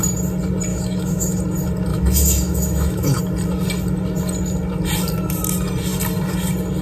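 A steady low hum in the room, over which a person chews a mouthful of sandwich with soft mouth sounds and a few small clicks and rustles of a napkin being handled.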